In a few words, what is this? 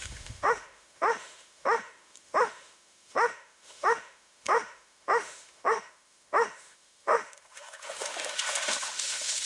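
dog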